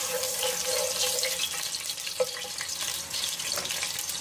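Cooking oil heating in a nonstick pot on a gas stove: a steady hiss with faint crackling. A single sharp tap about two and a half seconds in.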